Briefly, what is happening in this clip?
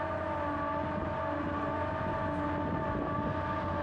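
Woltman THW 7528-D drilling rig running, its Caterpillar C18 diesel engine going steadily under several steady whining tones, with a lower tone that keeps cutting in and out.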